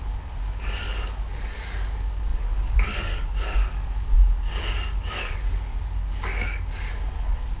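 Breathing close to the microphone: short, breathy in-and-out sounds that come in pairs about every second and a half.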